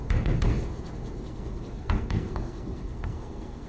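Writing sounds: a quick run of three sharp taps and scratches about a third of a second in, then three more a little after two seconds, as a pen or chalk strikes and moves across a writing surface.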